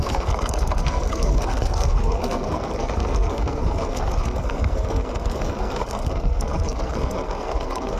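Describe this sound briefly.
Plastic toy car rolled by hand over rough concrete: a steady gritty whirring of the wheels on the stone, with many small ticks and a low rumble underneath.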